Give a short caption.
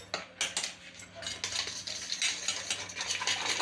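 Wire whisk mixing thick cupcake batter in a stainless steel bowl, its wires scraping and clinking against the metal.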